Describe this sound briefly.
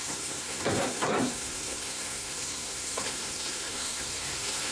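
Sucuk and butter sizzling steadily in a frying pan as the food is stirred.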